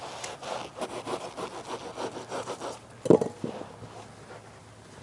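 A knife sawing through a Rockwool stone wool insulation board, faint rasping strokes at about four a second, with one louder knock a little over three seconds in.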